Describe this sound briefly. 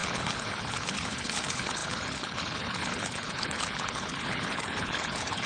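Steady hiss of sauce-marinated meat frying in oil in a small frying pan, mixed with rain falling.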